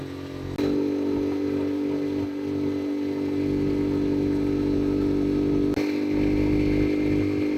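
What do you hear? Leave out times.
Rusi Chariot 175 motorcycle engine running at a steady cruising speed.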